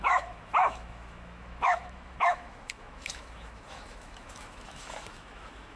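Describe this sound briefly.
A dog barking in short, sharp barks while the dogs play.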